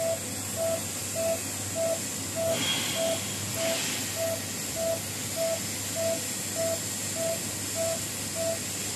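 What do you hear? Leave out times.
Automatic pipe-welding machine running an arc weld: a steady electrical hum and arc hiss.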